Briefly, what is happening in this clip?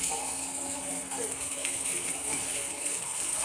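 Mechanised welding heads welding a pipeline joint: the arcs give a continuous hissing crackle over a steady machinery hum that breaks off briefly a few times.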